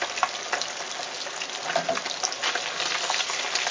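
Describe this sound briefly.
Breaded flounder fillets sizzling in hot vegetable oil in a pan: a steady hiss dotted with many small pops.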